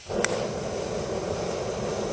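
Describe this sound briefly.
Scattered sharp clicks, crackles and short scrapes of handling and movement on frozen ground.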